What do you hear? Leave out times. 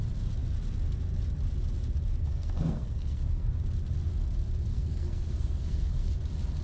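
Duramax turbodiesel pickup heard from inside the cab while driving: a steady low engine drone mixed with road noise.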